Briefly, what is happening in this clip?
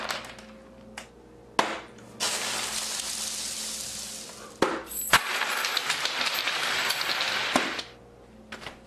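Paper crumpled and torn by hand.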